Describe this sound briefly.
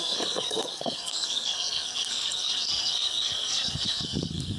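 A large flock of birds calling overhead: a dense, continuous chatter of many short, high chirps.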